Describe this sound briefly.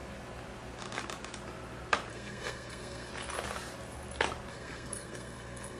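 Paper being handled and stitched by hand: a few sharp crackles and clicks as the page is turned and the needle and thread are pushed and pulled through it, over a low steady hum.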